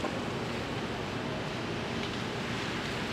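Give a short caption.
Steady hiss of heavy rain on a city street, mixed with the swish of car tyres on wet pavement as vehicles drive past.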